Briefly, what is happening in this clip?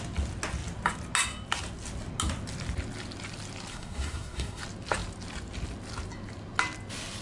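Metal spoon clinking and scraping against a stainless steel bowl while stirring raw beef with seasoning paste.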